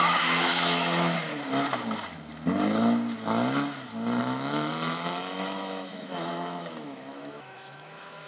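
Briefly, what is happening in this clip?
Ford Fiesta XR2i's four-cylinder engine revving hard on a loose dirt rallycross stage, its revs climbing and dropping again and again through the gears.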